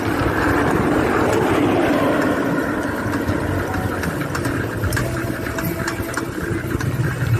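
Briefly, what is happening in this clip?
Steady engine and road noise of a slowly moving vehicle.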